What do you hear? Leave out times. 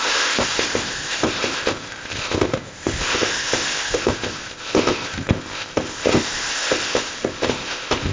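Fireworks display: a dense, rapid barrage of bangs and crackles from shells bursting overhead.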